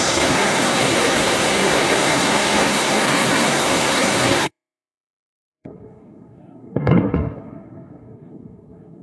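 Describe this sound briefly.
Steady, loud rushing noise of jet aircraft in flight.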